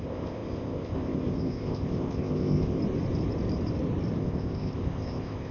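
Steady rush of surf breaking on the beach, mixed with wind on the microphone, swelling slightly about halfway through.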